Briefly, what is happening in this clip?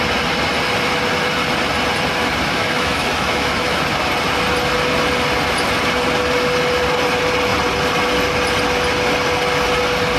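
Steady machinery noise of a PVC wire-coating line, with wire extruders and coiling machines running.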